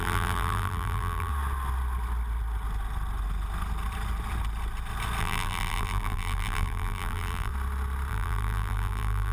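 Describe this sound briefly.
Racing kart engine heard from onboard at speed, its pitch rising and falling with the throttle through straights and corners, over a heavy low wind rumble on the microphone.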